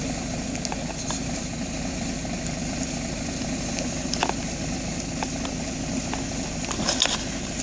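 Heavy truck engine running steadily at walking pace, with a few short sharp clicks, the loudest near the end.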